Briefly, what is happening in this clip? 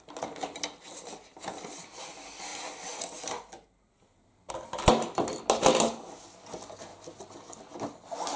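Unboxing sounds: a cardboard box and its packaging rustling and scraping, with irregular light knocks and clicks as carbon-fibre shooting-stick sections are taken out and laid on a wooden table.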